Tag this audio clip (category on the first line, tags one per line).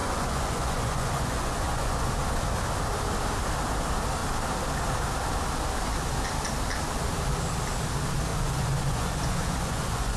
Soundscapes > Nature
data-to-sound
raspberry-pi
phenological-recording
natural-soundscape
Dendrophone
sound-installation
soundscape
modified-soundscape
nature
field-recording
weather-data
artistic-intervention
alice-holt-forest